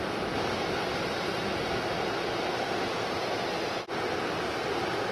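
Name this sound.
ocean waves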